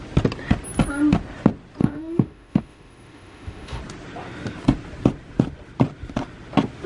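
Rubber rain boots being handled, knocked and shaken to empty out snow: a run of sharp, irregular knocks and taps, roughly two a second, pausing briefly partway through.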